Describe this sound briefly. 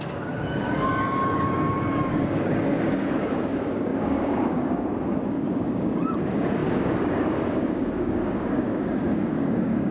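Steel stand-up roller coaster train climbing its chain lift hill, the chain and anti-rollback clattering in a rapid run of clicks.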